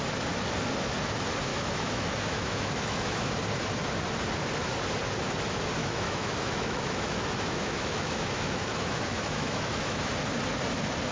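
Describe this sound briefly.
High Falls of the Pigeon River, Minnesota's highest waterfall, pouring in heavy flow: a loud, steady rush of falling water.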